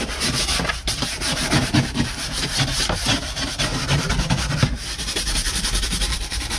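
Stiff-bristled hand brush scrubbing cleaning product into a textured plastic truck dashboard in rapid back-and-forth strokes. Near the end, a microfiber towel rubs over the dash.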